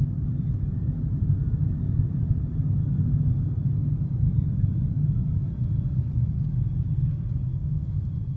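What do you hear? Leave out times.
Steady low engine and tyre rumble inside a moving car's cabin.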